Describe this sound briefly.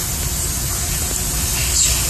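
Approaching freight train, a steady rumble and hiss that grows louder throughout as it draws near.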